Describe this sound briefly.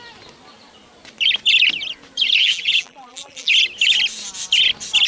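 A flock of budgerigars chirping in quick, short calls.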